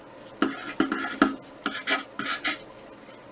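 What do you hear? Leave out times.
Wooden pencil scratching on graph paper in quick short strokes as numbers and lines are written and drawn.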